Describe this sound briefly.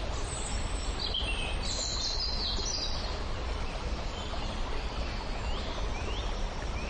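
Birds calling on and off: many short, high-pitched chirps and calls, some gliding in pitch, over a steady low hum.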